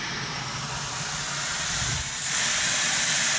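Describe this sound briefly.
Garden hose spray nozzle jetting water onto a stainless steel crawfish boiler and its perforated basket: a steady hiss of spray with splashing.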